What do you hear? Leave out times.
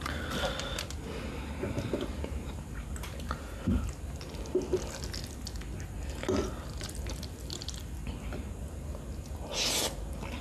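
Close-miked eating.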